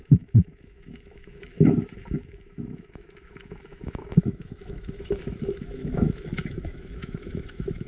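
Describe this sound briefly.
Water sloshing and bubbling as heard by a camera underwater.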